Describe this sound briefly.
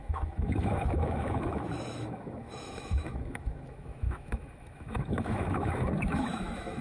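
Scuba diver breathing through a regulator underwater.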